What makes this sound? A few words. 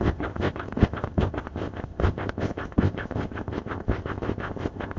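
tent fabric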